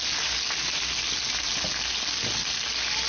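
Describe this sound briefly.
Crawfish frying in hot oil in a frying pan: a steady sizzling hiss with small scattered crackles.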